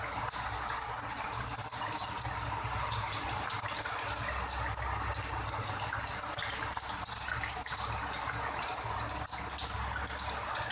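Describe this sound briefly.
Light drizzle falling on a pond and surrounding grass: a steady soft hiss with many small, sharp ticks of single drops landing.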